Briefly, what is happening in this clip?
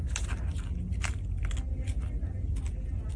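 Scattered small clicks and crinkling rustles of fingers handling adhesive TENS electrode pads and their thin lead wires while plugging them into the unit's leads.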